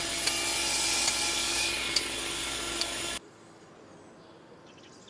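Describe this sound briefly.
Outdoor ambience with birds chirping and calling on and off.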